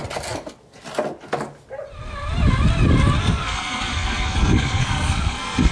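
Battery-powered ride-on toy car driving over grass: a few knocks and clicks, then a wavering electric motor whine over uneven low rumbling from about two seconds in.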